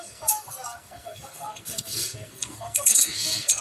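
A spoon clinking against its container while fenugreek seeds soaked in water are stirred. There is a sharp clink about half a second in and a quick run of clinks near the end.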